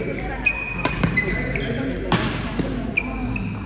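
Badminton rally on an indoor court: sharp racket-on-shuttlecock hits, the loudest about two-thirds of a second in, with a few more around a second in, and court shoes squeaking in short high chirps several times. A short burst of noise comes just past the middle.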